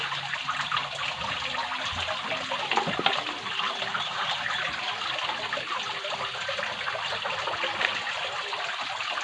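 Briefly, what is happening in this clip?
Steady trickling and splashing of running water, with a few short knocks.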